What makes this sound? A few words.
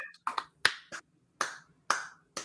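hands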